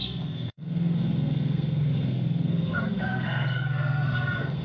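A rooster crows once, starting about three seconds in and lasting nearly two seconds, over a steady low drone. The sound drops out briefly just under a second in.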